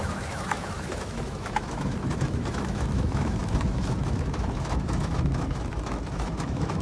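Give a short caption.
Heavy rain beating on a car, heard from inside the cabin as a dense hiss with many small drop hits.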